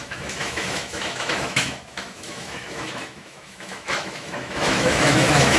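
Scraping and rustling as large woven plastic-bag bundles are pushed and shifted across a tiled floor, with a sharp knock about one and a half seconds in and louder scraping near the end.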